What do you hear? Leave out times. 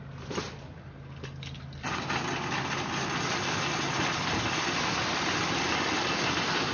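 Scattered knocks and scrapes of a large cardboard box being handled, over a low steady hum.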